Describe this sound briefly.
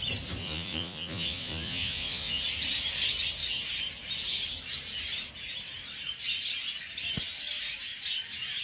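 A flock of budgerigars chattering together without pause, a steady high-pitched twittering of many birds at once.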